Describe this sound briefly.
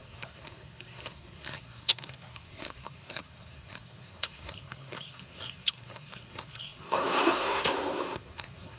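Close-up eating sounds of a man eating shredded green papaya salad with shrimp: chewing and crunching with many sharp wet mouth clicks, and a few louder slurps of the papaya strands.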